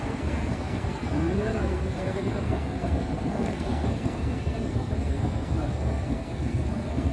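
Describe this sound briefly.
Outdoor ambience of wind rumbling on the microphone, with indistinct voices of people nearby.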